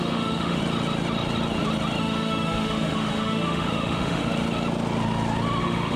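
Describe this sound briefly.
Gas push lawnmower engine running steadily under load as it cuts grass, with the whine of the RC monster truck's electric motor and drivetrain rising and falling as the truck pushes the mower.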